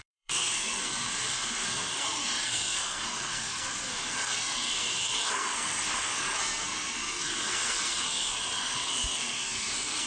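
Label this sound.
hair dryer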